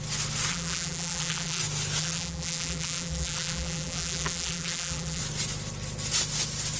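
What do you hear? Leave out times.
Thin plastic disposable glove crinkling and rustling as a gloved hand kneads raw ground pork meatball mixture in a glass bowl, a dense, continuous run of small crackles.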